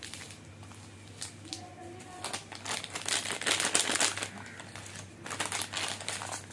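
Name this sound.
candy wrapper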